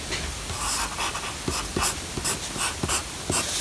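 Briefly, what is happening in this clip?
Pencil sketching on paper.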